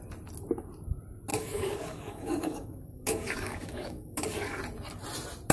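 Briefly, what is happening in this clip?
A spatula stirring papaya and potato pieces in a pan of simmering thin curry, with bubbling liquid and light knocks of the spatula against the pan. The sound comes in short stretches that start and stop abruptly.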